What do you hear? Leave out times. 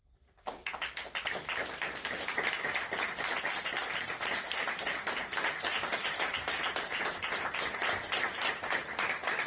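Audience applauding.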